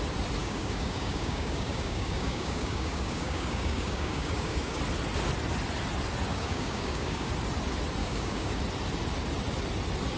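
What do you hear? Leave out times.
Cyclone wind and storm-surge waves washing over a shoreline: a steady, loud rush of noise with a deep low rumble and no let-up.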